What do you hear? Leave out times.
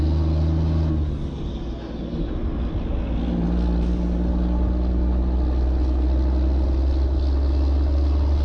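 Heavy truck engine running under load, pulling through gears with a short dip at each change.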